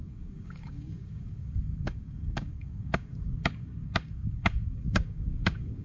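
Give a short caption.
A steady low rumble of moving floodwater and wind.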